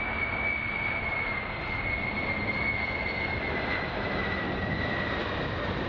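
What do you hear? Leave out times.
Boeing 747 VC-25A's four turbofan engines on landing approach: a steady jet rumble with a high whine that slowly falls in pitch.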